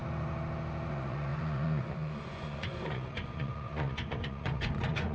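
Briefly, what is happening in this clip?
Farm tractor engine running steadily while working the front-end loader, its pitch shifting a little as it moves and lifts.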